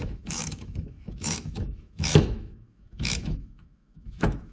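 Hose clamp on a new fuel-pump hose being tightened with a hand tool: a series of about six short mechanical strokes, roughly one a second.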